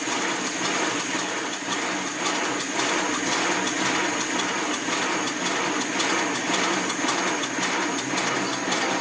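Sweet Pea miniature steam locomotive running with its wheels off the track, driving wheels, coupling rods and valve gear turning, with a steady mechanical clatter and an even, quick rhythmic beat.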